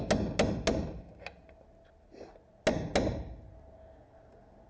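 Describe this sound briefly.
Hammer blows on a punch driven against the shift mechanism of a tractor transmission shifter cover clamped in a vise.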